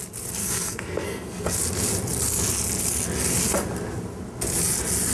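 9-inch paint roller rolling wet metallic paint onto a wall in repeated strokes, a sticky rubbing sound with a few short squeaks. The rolling stops for under a second about three and a half seconds in, then starts again.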